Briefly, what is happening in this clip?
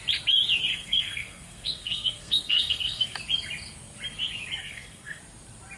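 Red-whiskered bulbuls calling in quick chattering phrases, in several bursts with short pauses between them.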